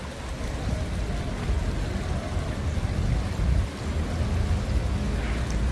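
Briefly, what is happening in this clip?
City street ambience: a steady, low rumble of traffic and outdoor noise.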